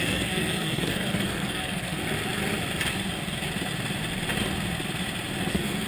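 Motorcycle engines of a bunched group of riders idling and running slowly together, a steady mechanical drone, with one brief click about three seconds in.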